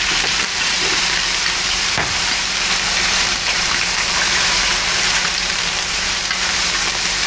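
Eggs frying in a little oil on an electric griddle plate: a steady sizzle with scattered small pops and crackles, and one sharp tap about two seconds in.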